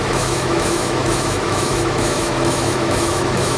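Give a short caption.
BCX fiber laser marking machine engraving a photo onto stainless steel.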